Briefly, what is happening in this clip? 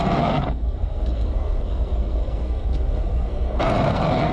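Steady low road and engine rumble heard inside a car driving on a snowy road.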